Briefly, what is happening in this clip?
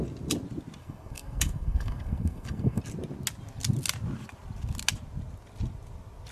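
A small hatchet chopping dry deadwood branches: a series of sharp, irregular cracks and chops, some in quick pairs.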